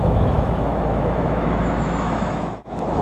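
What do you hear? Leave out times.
Small birds singing and chirping in short spells of quick trills over a steady low outdoor background noise.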